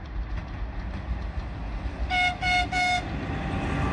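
Three short single-note blasts on an electric locomotive's horn, sounded as a signal, over the rumble of the approaching train, which grows louder toward the end.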